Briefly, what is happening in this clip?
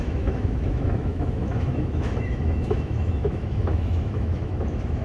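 London Underground Victoria line train running below the station: a steady low rumble.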